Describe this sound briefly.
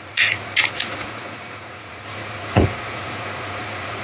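Light plastic clicks and rattles of a USB cable being handled and plugged in.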